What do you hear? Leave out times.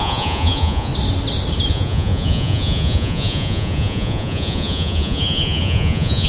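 Small birds chirping and twittering almost without a break over a low steady hum.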